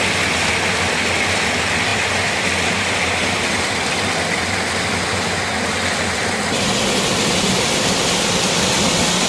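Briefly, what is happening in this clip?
Shallow stream water rushing over flat rock slabs and small rocky cascades, a steady splashing rush.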